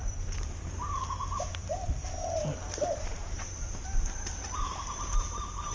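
A dove cooing, the same short phrase repeated about every three seconds, with a steady high-pitched whine behind it and a couple of sharp knocks in the second half.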